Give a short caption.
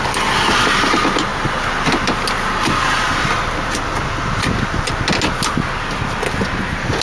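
A 2005 Volkswagen Passat's 1.8-litre turbocharged four-cylinder engine idling steadily, heard from inside the cabin.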